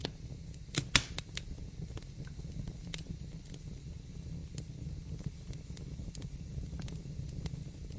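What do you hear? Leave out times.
Wood fire in a fireplace crackling.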